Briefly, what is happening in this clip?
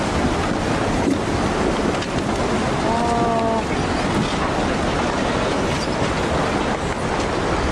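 Tsunami floodwater surging through a town, carrying wrecked houses and debris: a loud, steady rushing noise.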